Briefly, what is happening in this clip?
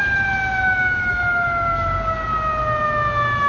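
Fire truck's mechanical Q siren winding slowly down in a long falling wail.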